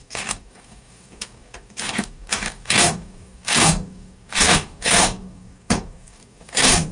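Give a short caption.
Impact driver run in short trigger bursts, driving a screw into an air conditioner's switch unit. A few light bursts come first.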